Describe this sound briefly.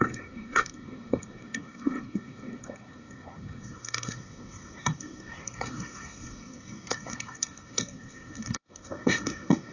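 Metal ladle knocking against an iron karahi while stirring a thick batter.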